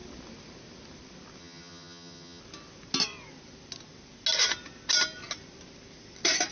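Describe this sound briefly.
Metal spoon and titanium cooking pot clinking and scraping.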